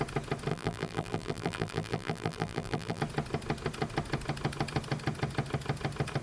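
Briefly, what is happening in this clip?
Meccano toy steam engine, fired by methylated spirit, running steadily, with a regular rapid beat from its cylinder driving the flywheel.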